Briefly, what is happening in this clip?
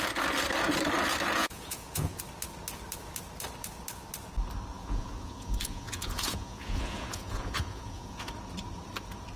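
Kitchen food preparation on a counter: a burst of rustling.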